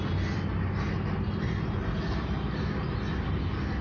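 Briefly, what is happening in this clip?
A steady low rumble of background noise.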